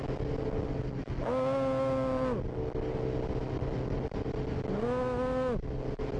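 Vehicle engine running steadily under loud road and wind noise while driving at speed. About a second in, and again near the end, a pitched sound holds for about a second, rising at its start and dropping away as it stops.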